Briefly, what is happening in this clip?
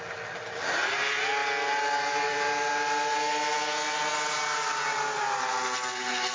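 A pack of racing snowmobile engines running at the starting line.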